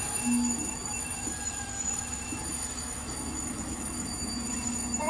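FDNY fire engine idling with a low diesel rumble and steady high-pitched tones above it. Near the end a siren or horn on the apparatus starts, its pitch sinking slowly.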